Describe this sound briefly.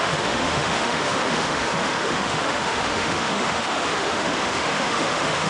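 River water rushing steadily, an even, unbroken rush of current.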